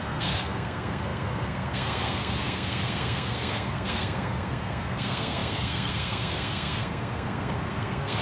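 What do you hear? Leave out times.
Gravity-feed air spray gun hissing as it sprays paint, in repeated bursts with short breaks as the trigger is pulled and released, over a steady low hum.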